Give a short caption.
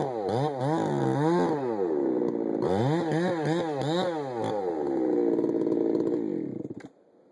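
Chainsaw running, its engine revved up and down as it cuts.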